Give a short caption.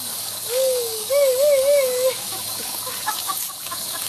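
Garden hose spray nozzle hissing steadily as the water jet sprays out. A few short wavering vocal sounds come through over it.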